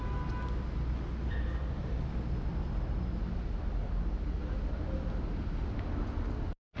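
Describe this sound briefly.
Urban street traffic heard from the pavement.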